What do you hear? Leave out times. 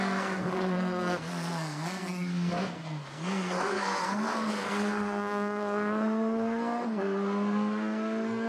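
Renault Clio RS race car's four-cylinder engine at high revs, its pitch climbing through each gear and dropping back sharply at every upshift.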